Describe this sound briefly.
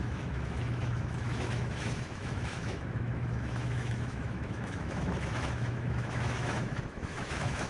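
Anti-static plastic bag crinkling and rustling as it is opened and pulled off a blade server, over a low hum and steady air noise.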